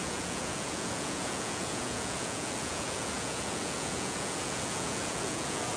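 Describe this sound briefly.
Ruby Falls, a tall waterfall inside a limestone cave, pouring steadily: a loud, even rush of falling water.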